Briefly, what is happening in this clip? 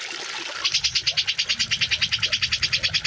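Grey-cheeked bulbul (cucak jenggot) chattering in rapid, evenly repeated notes over a running-water background.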